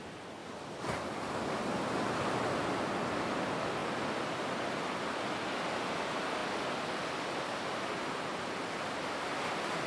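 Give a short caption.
Small waves washing against a rock breakwater, mixed with wind rushing over the microphone.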